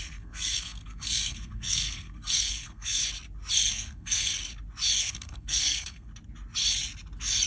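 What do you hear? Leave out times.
Art marker tip rubbing across a colouring-book page.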